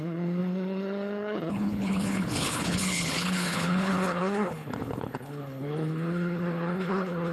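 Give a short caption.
Rally cars at full stage speed, one after another: high-revving engines climbing through the gears and dropping sharply as they lift and brake, with stretches of tyre and road noise.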